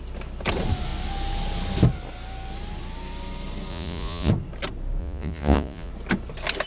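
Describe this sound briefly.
Honda car's engine running, heard up close beside the front wheel: a steady low hum with irregular sharp knocks over it, the knocking noise the car is making.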